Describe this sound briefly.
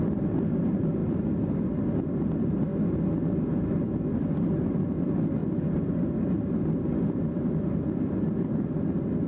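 Steady cabin noise inside a Boeing 737-800 rolling on the ground: a loud, even rumble from its CFM56-7B jet engines at low thrust, with no rise in pitch.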